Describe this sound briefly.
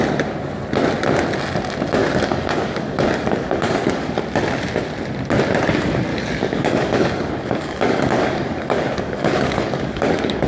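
Fireworks going off across the city.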